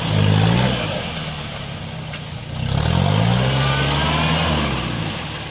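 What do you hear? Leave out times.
Lifted Toyota Land Cruiser 70 on mud tyres revving hard in deep mud.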